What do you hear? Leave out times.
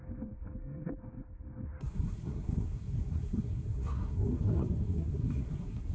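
Wind buffeting the microphone over the water noise of a small paddle boat drifting on a lake, with scattered knocks and rustles.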